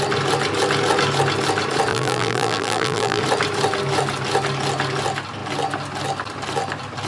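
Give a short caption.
Cylinder-bed industrial sewing machine stitching through leather on a handbag's top edge.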